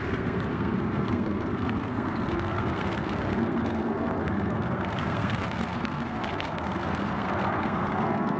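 Airbus A320's jet engines on the landing roll-out just after touchdown: a steady rushing noise, with strong wind buffeting the microphone.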